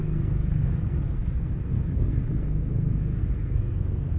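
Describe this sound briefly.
Motor scooters and a car passing on a narrow town street, heard from a moving vehicle over a steady low rumble of wind and road noise on the microphone.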